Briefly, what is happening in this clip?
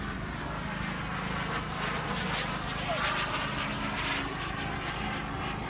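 Model jet turbine engine running somewhere on the field.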